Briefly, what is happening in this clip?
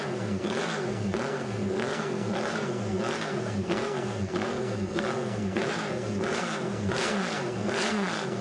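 MV Agusta three-cylinder four-stroke racing motorcycle engine being warmed up while standing still, blipped on the throttle over and over so the revs rise and fall in quick, regular pulses without a pause.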